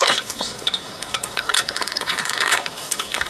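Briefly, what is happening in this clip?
Small metal parts and tools of a motorcycle carburettor clicking, clinking and rattling against the carburettor body and a stainless steel parts tray as it is taken apart by hand.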